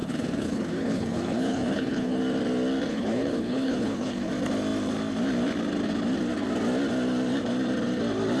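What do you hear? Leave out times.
Two-stroke Yamaha dirt bike engine running under load as it climbs a steep, rough trail, revs rising and falling again and again.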